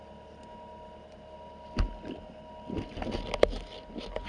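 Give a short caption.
Water noise and knocks around a fishing boat's gill net, starting over a steady hum.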